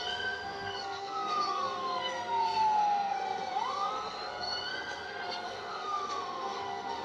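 A siren wailing in two cycles: each rises quickly, holds briefly, then falls slowly over about three seconds, the second cycle starting about three and a half seconds in.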